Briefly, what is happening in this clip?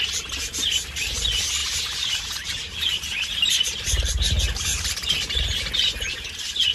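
A flock of budgerigars chattering and chirping continuously, many warbling calls overlapping, with a few short low thumps now and then.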